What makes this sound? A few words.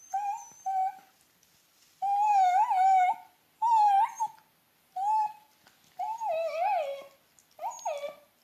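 dog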